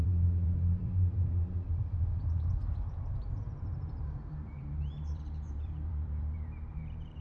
all the mornings of the ... - apr 28 2013 sun